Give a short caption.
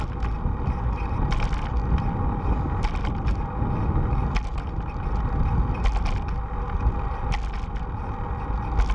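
Wind rushing over the microphone of a bicycle-mounted camera, with the tyres rolling on a paved path and irregular sharp clicks and knocks as the bike jolts over bumps and cracks in the pavement.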